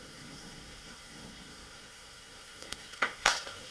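Ground beef frying in a pan with a steady, quiet sizzle. Two sharp clicks come near the end.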